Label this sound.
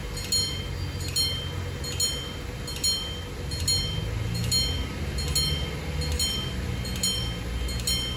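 crossing bell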